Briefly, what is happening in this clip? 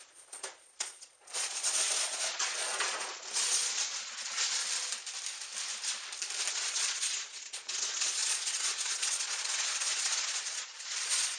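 A cardboard shipping box being cut open with a knife: scattered scrapes, clicks and taps as the blade runs along the tape and the flaps are handled.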